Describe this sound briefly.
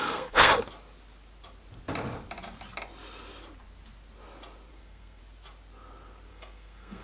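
Scattered light metallic clicks and knocks from work on a stopped metal lathe.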